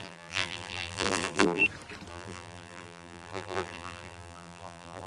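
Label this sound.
fish splashing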